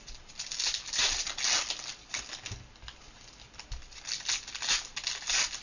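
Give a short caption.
Foil trading-card pack being opened by hand.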